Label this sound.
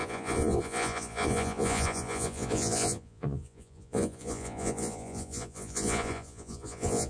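dig-kit block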